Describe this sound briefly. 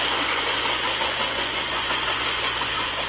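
Loaded coal train's hopper cars rolling past on steel wheels: a steady rumbling hiss of wheels on rail that swells and eases a little.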